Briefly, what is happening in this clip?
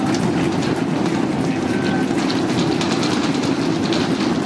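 SpaceX Super Heavy booster's 33 Raptor methane engines roaring during liftoff and ascent, a steady low rumble threaded with a dense crackle.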